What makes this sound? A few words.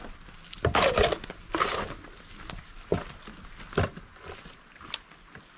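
knocking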